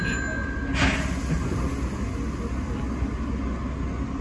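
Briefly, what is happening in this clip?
Inside the cab of a Hankyu 3300 series electric train: a steady low rumble.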